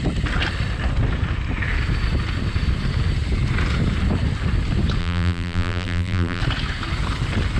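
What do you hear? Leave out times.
Mountain bike ridden along a dirt trail: wind buffeting the microphone, with the tyres rolling over rough ground and the bike rattling in many short knocks.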